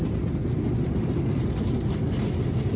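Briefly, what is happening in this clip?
Jet airliner's engines heard from inside the cabin, from a window seat over the wing.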